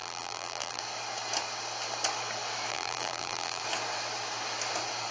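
Scattered small metallic clicks and ticks of an Allen key working the hex screws on a 3D printer's Y-axis end-stop micro switch as they are tightened, over a steady whirring hiss.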